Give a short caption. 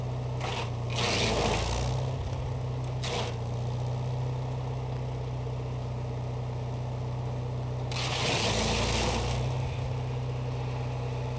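Wisconsin VG4D air-cooled V4 engine running steadily, driving a Fitchburg wood chipper.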